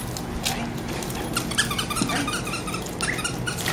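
Pembroke Welsh corgi whining eagerly in short high yips while waiting for a ball to be thrown.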